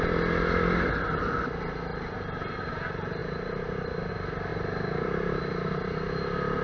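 Motorcycle engine running at low road speed, heard from the rider's seat. The note drops about half a second in, then runs steady.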